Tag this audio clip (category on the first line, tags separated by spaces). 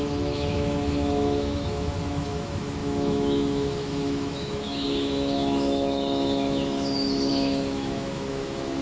Soundscapes > Nature
artistic-intervention data-to-sound natural-soundscape nature phenological-recording raspberry-pi weather-data